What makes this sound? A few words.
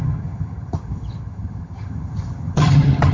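volleyball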